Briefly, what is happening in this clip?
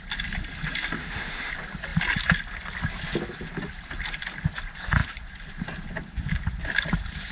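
Gillnet being hauled by hand over the side of a wooden outrigger boat: wet net sliding and rustling in, water splashing and dripping, and irregular knocks against the hull.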